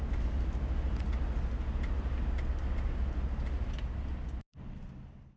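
Steady low drone of a heavy truck's engine and tyres on a wet highway, heard inside the cab. About three-quarters of the way through, the sound cuts out abruptly for about a second, then comes back with a slightly different hum.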